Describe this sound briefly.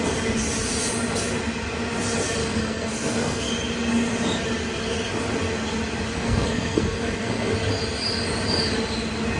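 Loaded coal train's steel hopper wagons rolling past, wheels running on the rails with a steady drone.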